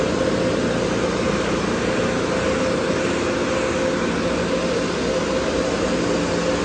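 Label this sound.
car wash dryer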